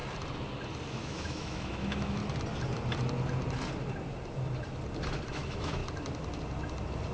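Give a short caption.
Highway coach engine and road noise heard inside the passenger cabin. It grows louder as the bus pulls away from the toll gate and accelerates.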